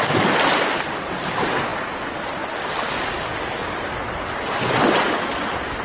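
A steady rushing, hissing noise that swells louder about four times and eases back between.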